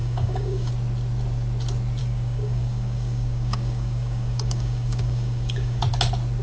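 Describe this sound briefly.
Computer keyboard keystrokes, sparse and irregular.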